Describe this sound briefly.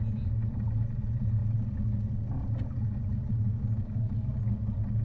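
Steady low drone of a small boat's outboard engine running.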